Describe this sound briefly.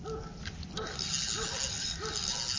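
Spinning reel being cranked in spurts to bring in a hooked fish.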